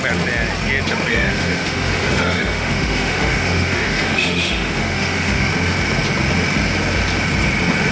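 A miniature diesel-powered ride-on train running steadily along its narrow track: a continuous low rumble with a thin, steady high whine on top.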